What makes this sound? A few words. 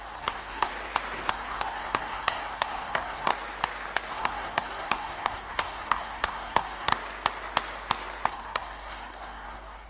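applause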